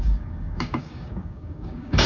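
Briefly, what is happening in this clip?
A few scattered light clicks of small plastic Lego pieces being handled.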